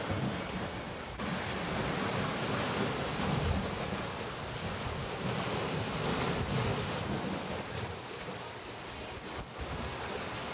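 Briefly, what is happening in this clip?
Wind and sea surf on a rocky shore.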